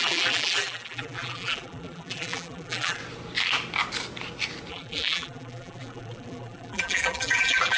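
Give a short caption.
Kitchen handling sounds.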